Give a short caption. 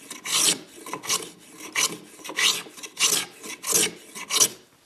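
Block plane shaving the curved top edge of a wooden board, smoothing a rough bandsawn arc.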